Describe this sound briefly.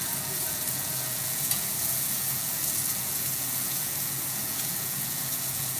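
Diced chicken frying in oil on a hot flat-top teppanyaki griddle, a steady sizzle.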